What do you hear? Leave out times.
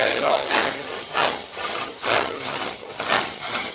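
Hand cutting of a foil-faced board along a straightedge.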